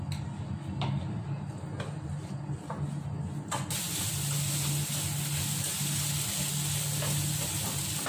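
Chopped okra frying in a nonstick pan: for the first few seconds a spoon taps lightly against the pan about once a second as chilli powder is sprinkled in. Then, about four seconds in, a steady sizzle starts as the okra is stirred and turned with a spatula, with a few more clinks of the spatula near the end.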